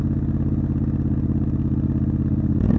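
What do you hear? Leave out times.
Triumph Scrambler 1200 XC's parallel-twin engine heard from the rider's seat.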